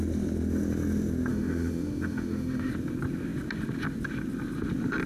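Motorcycle engine idling steadily, with a few sharp clicks, the loudest near the end.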